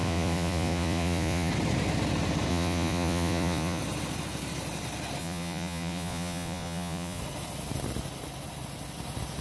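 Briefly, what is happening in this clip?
Homemade band sawmill running steadily, its drive motor and blade giving a constant drone while it rips teak heartwood into beams.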